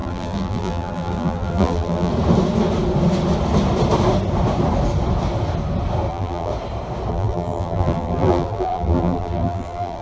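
Cabin interior of a London Underground 1996 Tube Stock train running at speed: a steady rumble of the car with scattered wheel knocks on the rails, and a faint steady whine joining in for the last few seconds.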